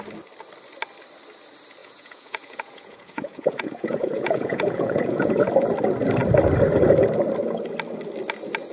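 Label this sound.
bubbles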